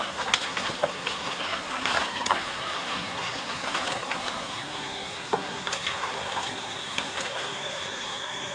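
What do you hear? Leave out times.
Wooden spatula stirring jackfruit and chicken in coconut-milk gravy in a metal pot, with scattered knocks and scrapes against the pot over a steady simmering hiss.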